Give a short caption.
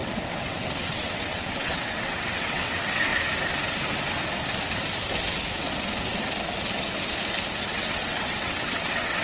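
Aquarama rollover car wash running, its two vertical wash brushes spinning with a steady whirring swish.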